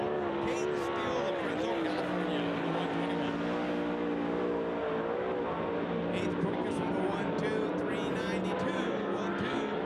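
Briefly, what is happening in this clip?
410 sprint car's V8 engine at racing speed on a dirt oval, its pitch rising and falling over and over as the throttle opens down the straights and lifts for the corners.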